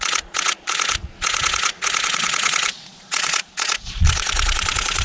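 Camera shutter firing in continuous burst mode, a rapid clatter of clicks in a series of bursts, some short and some lasting over a second, as the photographer follows a skier down the slope.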